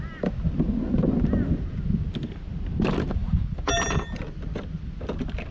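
A plastic toolbox opened and rummaged through by hand: scattered clicks and knocks, with a metallic clink that rings briefly about three and a half seconds in. A bird calls a few times near the start.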